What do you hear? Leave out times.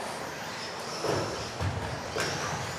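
Several electric RC off-road cars racing on a carpet track in a large hall: their motors whine high, the pitch rising and falling as they speed up and slow.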